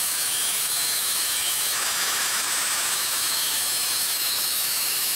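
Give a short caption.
Angle grinder with an abrasive disc cutting and grinding a rusty flat steel bar.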